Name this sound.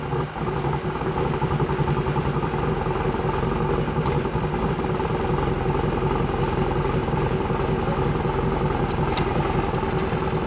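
engine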